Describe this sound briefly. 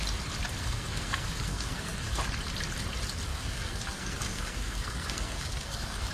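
Wind buffeting the microphone: a steady, uneven low rumble over an even rushing hiss.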